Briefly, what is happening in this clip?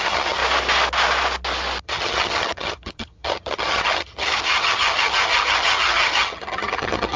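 Hand sanding and scraping the epoxy-coated wooden strips inside a strip-built kayak hull.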